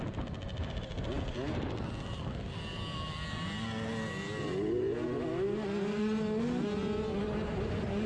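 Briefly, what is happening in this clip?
Dirt bike engine revving hard and easing off again and again as it rides the track, its pitch climbing and falling many times, with other mini dirt bikes running close by.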